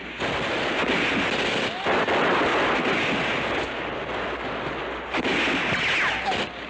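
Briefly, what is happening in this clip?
Film battle soundtrack.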